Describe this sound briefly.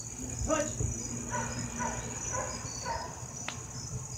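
Crickets chirping at night: a steady high-pitched trill with short chirps repeating over it, faint.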